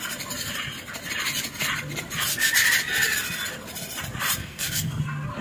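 A hand scraper rasping against a wall, scraping off old flaking paint in short, irregular strokes.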